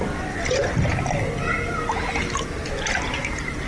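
Milk dripping and trickling off a steel ladle as it is ladled between pots, faint, with a few light clinks and taps about a second in and again near three seconds.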